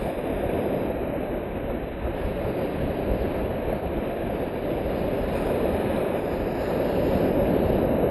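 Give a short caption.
Small surf breaking on the beach and washing in foam close by.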